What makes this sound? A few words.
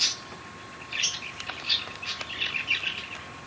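bird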